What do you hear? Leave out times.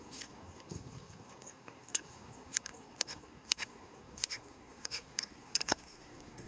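Kitchen knife slicing a small onion held in the hand, a series of irregular crisp clicks as the blade cuts through, with the slices dropping into a stone mortar.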